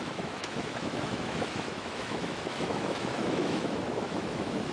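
Steady wind noise on the microphone over the rush of water along the hulls of a sailing catamaran under way at speed.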